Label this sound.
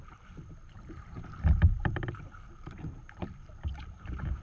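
water splashing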